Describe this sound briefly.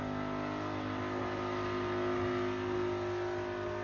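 Pickup truck engine held at high revs in a burnout, rear tyres spinning in the dirt.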